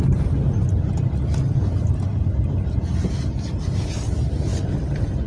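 Steady low rumble of a Dacia Sandero Stepway's engine and tyres, heard from inside the cabin as the car drives slowly over snow.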